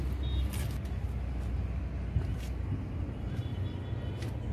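Steady low outdoor rumble and hum, with a few soft clicks and rustles of plants being handled.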